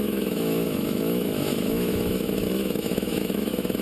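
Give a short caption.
KTM enduro dirt bike engine running under way, its pitch rising and falling over and over as the throttle is opened and eased.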